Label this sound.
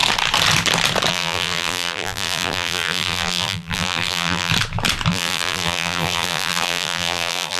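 candy wrapper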